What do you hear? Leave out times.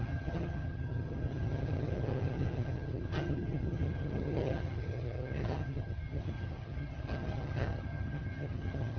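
Freight train of autorack cars rolling past: a heavy rumble of steel wheels on rail, with a few sharp clanks and a steady high-pitched squeal running underneath.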